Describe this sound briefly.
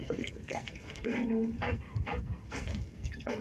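Large dog panting softly.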